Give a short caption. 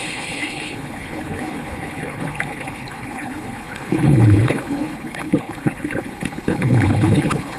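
Scuba diver breathing through a regulator underwater.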